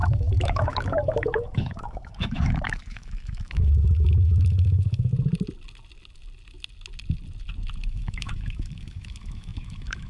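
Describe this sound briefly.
Muffled underwater gurgling and sloshing picked up through an underwater camera housing, rising in uneven low rumbling bursts with scattered clicks between them.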